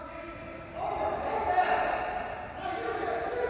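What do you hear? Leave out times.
Voices shouting and calling out, echoing in a school gym.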